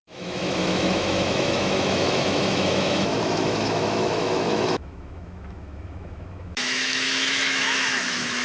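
Off-road 4x4 engines running in a string of short edited clips: a steady engine heard from inside the cab, with the sound changing abruptly every second or two to other engines at a mud hole.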